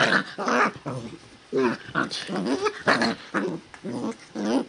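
8-week-old English Setter puppies growling and yipping in play-fighting: a quick run of short, high-pitched growls and yaps, about two or three a second.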